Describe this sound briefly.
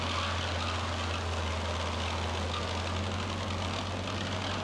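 Bugatti Chiron Super Sport 300+'s quad-turbo W16 engine idling with a steady low hum, easing slightly up and down.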